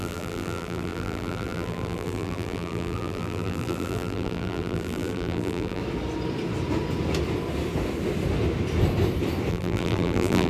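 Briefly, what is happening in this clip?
R179 subway car pulling away from a station.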